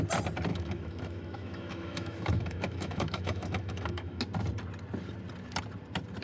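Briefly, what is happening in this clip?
Hand tools and the plastic evaporator housing under an Isuzu truck's dashboard clicking, knocking, rattling and scraping as the housing is worked loose.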